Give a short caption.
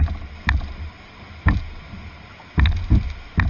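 Whitewater rapids rushing around a canoe.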